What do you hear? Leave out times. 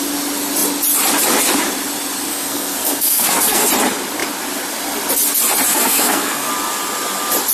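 Cardboard partition assembly machine running in a steady cycle.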